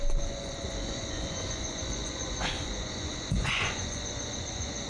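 Crickets chirring in a steady, continuous high chorus. A low thud comes about a third of a second in, and a sharp knock a little past halfway.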